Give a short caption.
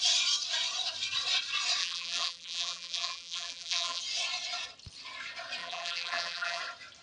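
A wire whisk beating in a non-stick pot, in a steady rhythm of quick strokes, as milk is worked a little at a time into an oil-and-flour roux to make a white sauce.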